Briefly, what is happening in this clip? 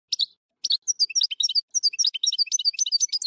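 European goldfinch singing: a few short call notes.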